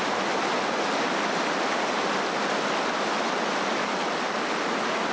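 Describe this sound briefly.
Steady rush of tidal water pouring and cascading off a reef as the tide drops.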